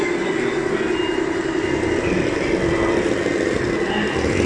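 Radio-controlled model construction machines running: a steady motor hum, with a low rumble building about four seconds in.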